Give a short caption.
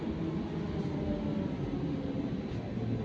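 Interior of a Trolza-5275.07 Optima trolleybus on the move: the electric traction drive whines in several pitched tones that fall slowly in pitch, over a steady rumble of the running gear.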